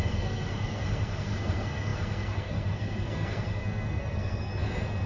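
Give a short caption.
Class 376 electric train standing at a platform, its equipment giving a steady low hum.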